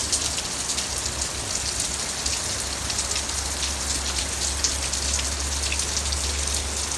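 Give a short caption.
Steady rain falling.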